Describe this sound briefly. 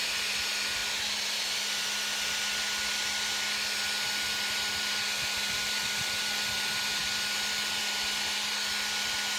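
Handheld hair dryer running steadily, blowing air onto wet acrylic paint on a canvas: an even rush of air over a low motor hum, with a thin steady whine above it.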